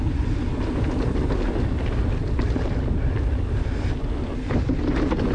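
Wind rushing over an action camera's microphone as a mountain bike rolls along a dirt trail, with tyre noise and a few knocks and rattles from the bike in the second half.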